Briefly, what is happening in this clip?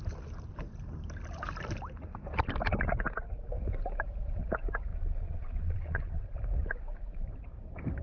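Small waves lapping and sloshing around a kayak, with some wind on the microphone.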